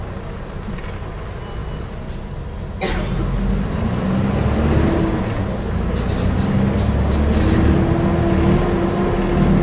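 Diesel engine of a Mercedes-Benz O500M city bus, heard from inside the bus. It runs low and quiet at first. About two and a half seconds in there is a short sharp sound, and the engine gets louder and stays louder, as under load with the bus pulling away.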